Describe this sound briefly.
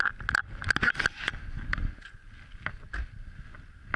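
Yamaha FZ6R's inline-four engine running steadily.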